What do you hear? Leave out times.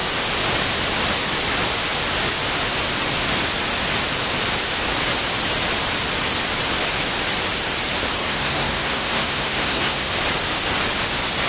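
Loud, steady hiss of static, like white noise.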